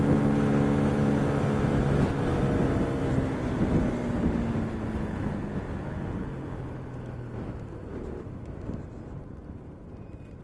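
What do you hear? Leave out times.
Motorcycle engine running at a steady cruise with wind rushing past the helmet.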